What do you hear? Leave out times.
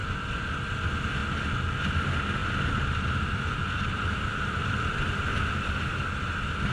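Bajaj Pulsar RS200 motorcycle riding at highway speed.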